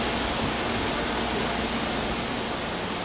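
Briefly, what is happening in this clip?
Stationary 413/455 series electric train with its on-board equipment running, air conditioning and blowers giving a steady whirring hiss with a faint hum.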